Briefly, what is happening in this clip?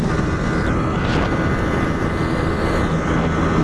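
Yamaha R15 V3's single-cylinder engine running hard and steady at high revs in sixth gear near its top speed, with wind rushing over the microphone.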